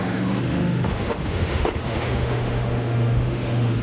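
A steady, engine-like hum under loud rough wind noise on the microphone, with a few sharp cracks.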